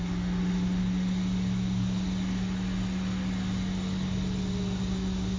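Steady hum of a small electric blower motor with an even airy hiss, unchanging throughout.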